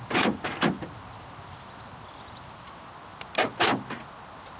Car doors locking/unlocking
Automatic car doors locking and unlocking using the remote.
remote, unlocking, car, automatic, door, locking